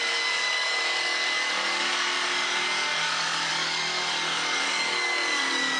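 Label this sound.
drum polisher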